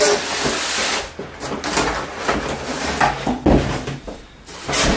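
Large cardboard box and its foam packing being handled as the box is opened: rustling and scraping of cardboard and foam, with a thump about two thirds of the way through.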